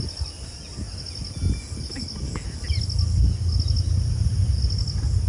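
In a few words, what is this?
insects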